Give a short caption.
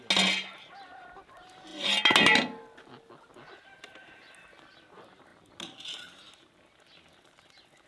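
Domestic farm fowl calling loudly several times.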